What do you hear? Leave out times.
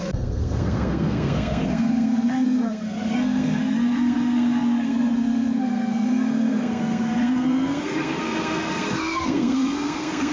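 Home-built FPV quadcopter's brushless motors whining, the pitch rising and falling continuously as the throttle changes in flight.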